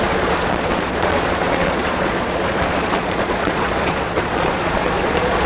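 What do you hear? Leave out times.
Shallow creek water running steadily over gravel and rocks.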